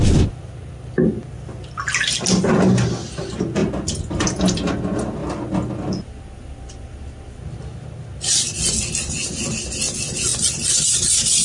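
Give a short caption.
A Henckels kitchen knife blade rubbed back and forth by hand across a wet whetstone, a gritty scraping hiss in three long spells, as the edge is hand-sharpened.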